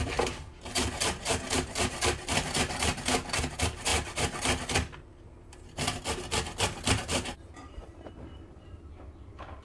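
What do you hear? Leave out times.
Carrot grated by hand on the small holes of a flat metal grater: quick, even scraping strokes in three runs.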